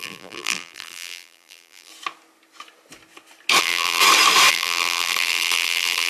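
A few light knocks and clatter of handling, then an electric blender switched on about three seconds in, running loud and steady for about three seconds as it blends peeled ginger for a ginger shot.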